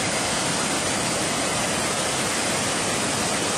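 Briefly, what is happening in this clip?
Waterfall cascading over rock ledges and boulders into a pool: a steady, unbroken rush of falling white water.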